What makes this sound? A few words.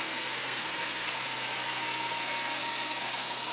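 fire truck engine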